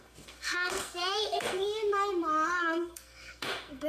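A young girl's voice in a drawn-out singsong for about two seconds, then a single sharp smack about three and a half seconds in.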